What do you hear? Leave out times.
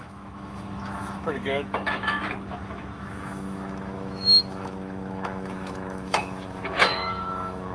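Flatbed trailer strap winches being cranked tight with a steel winch bar.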